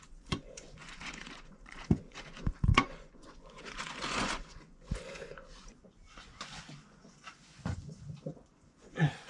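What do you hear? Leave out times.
Irregular knocks and clatter of kitchen work with pots and utensils, with brief patches of hiss now and then.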